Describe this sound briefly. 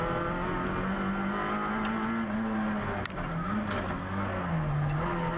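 Peugeot 106 rally car's engine heard from inside the cabin at full stage pace, its note climbing and dropping again and again as the driver accelerates, shifts and lifts.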